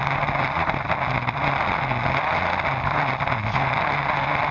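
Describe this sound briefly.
Race boat's engine running hard at speed under a loud, continuous rush of water spray and wind at the stern.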